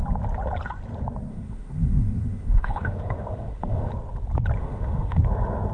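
Sea water sloshing and gurgling against a waterproof action camera at the surface, over a heavy, uneven low rumble of water and wind buffeting, with a few sharp knocks.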